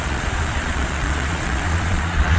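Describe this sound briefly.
Steady hum of distant road traffic with a low rumble.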